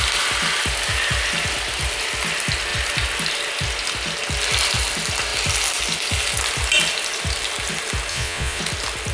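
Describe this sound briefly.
Salmon steak sizzling as it pan-fries in a little oil in a nonstick pan, loudest as the fish first goes in and easing off gradually.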